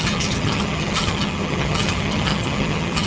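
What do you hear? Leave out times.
Rollback flatbed tow truck's engine running steadily at idle.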